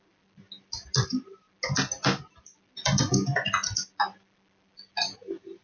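Computer keyboard typing in quick bursts of key clicks, over a faint steady low hum.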